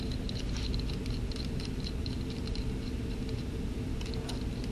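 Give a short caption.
Light, irregular metallic clicking and ticking as polylock nuts are spun down by hand on a small-block Ford's roller rocker arms, taking the slack out of the pushrods during a valve adjustment, over a steady low hum.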